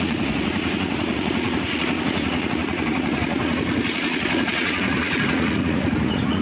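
Large bus diesel engine idling steadily, a continuous low throb with a fast, even pulse.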